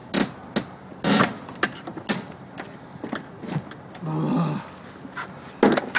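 A door frozen shut being pried at: a string of sharp knocks and clicks as the tool works at the door and frame, with a short rasp about four and a half seconds in.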